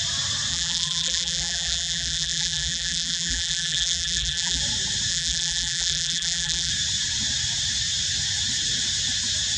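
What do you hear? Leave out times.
Steady, high-pitched chorus of insects in the forest canopy, unchanging in level.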